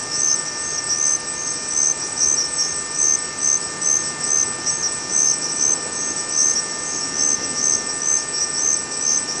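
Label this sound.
insects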